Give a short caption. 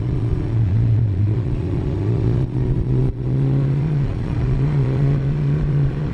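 1982 Suzuki GS1100E's air-cooled inline-four engine running steadily under way, with wind rush on the handlebar-mounted microphone.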